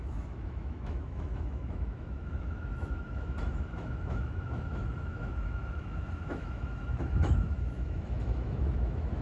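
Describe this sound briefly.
New York City subway J train approaching and pulling into an elevated station.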